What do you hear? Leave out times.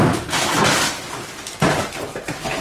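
Plastic bags crinkling and rustling as they are pulled out of an under-floor storage compartment along with a thick rope, with a few sharp knocks against the wooden compartment.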